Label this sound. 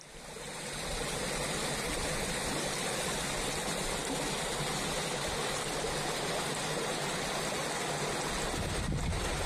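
stream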